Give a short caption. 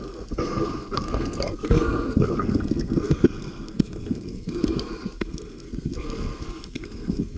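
Water heard through an underwater camera: a muffled, continuous sloshing and gurgling with many scattered clicks and crackles, and louder surges of water movement now and then.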